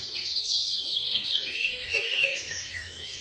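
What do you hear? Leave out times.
Nestlings begging for food: a dense, continuous chorus of high, short chirps from several young birds at once, many of them overlapping.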